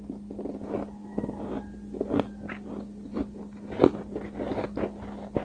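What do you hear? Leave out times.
Close-miked biting and chewing of refrozen shave ice: a long run of crisp, icy crunches.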